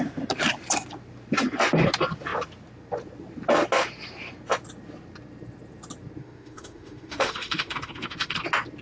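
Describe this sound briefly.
Tissue paper and a jersey being handled.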